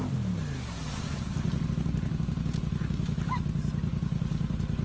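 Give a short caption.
Off-road vehicle engine running and revved again and again.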